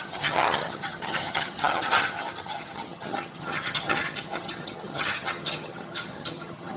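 Hands rummaging among table hardware and packaging: irregular light clicks, knocks and rustles.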